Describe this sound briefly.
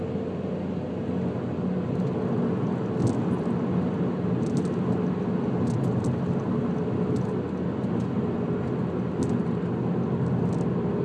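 2010 Mazdaspeed3's turbocharged 2.3-litre four-cylinder, fitted with a catless downpipe and aftermarket exhaust, droning steadily at highway cruise inside the cabin over road noise.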